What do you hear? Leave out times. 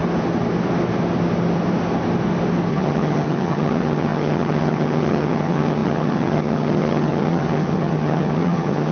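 Fruit-processing plant machinery running: electric motors and pumps make a loud, steady mechanical rush.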